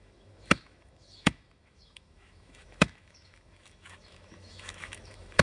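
Four sharp wooden knocks, spaced unevenly, of a knife being batoned through a small log to split it, with some lighter cracking of the wood near the end.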